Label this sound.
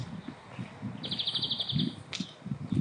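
bird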